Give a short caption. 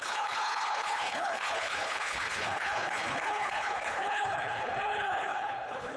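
Basketball game in a reverberant gymnasium: a ball dribbling on the hardwood court, sneakers squeaking, and players and spectators calling out.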